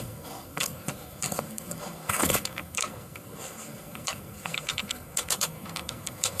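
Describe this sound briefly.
Lego bricks being handled, pulled apart and snapped back together by hand while a small Lego mech is transformed: irregular sharp plastic clicks.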